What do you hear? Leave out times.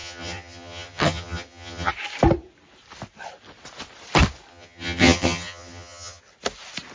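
Wooden logs being handled and set down on snow: three loud knocks.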